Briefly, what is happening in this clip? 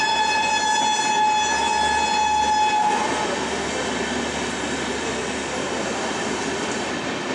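An Indian Railways passenger train of Humsafar coaches rolling past with a steady rumble of wheels on rail.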